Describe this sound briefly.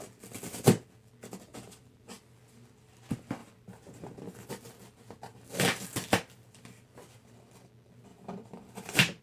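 Package being opened by hand: irregular rustling, crinkling and tearing of packaging, with scattered short clicks and knocks as it is handled.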